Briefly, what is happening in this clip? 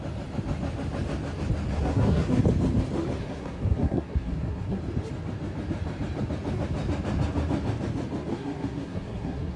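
Coal train's cars rolling past close by: a steady rumble of steel wheels on rail, with a running patter of clicks as the wheels cross rail joints.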